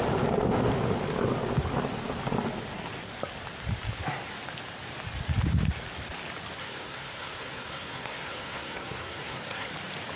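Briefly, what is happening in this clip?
Heavy rain hissing steadily on open lake water.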